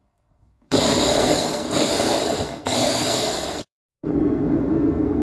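Electric mini chopper blitzing a chilli-and-ginger paste: the motor starts about half a second in and runs in three pulses for about three seconds. After a brief break, an electric kettle heating up gives a steady low rumbling hiss.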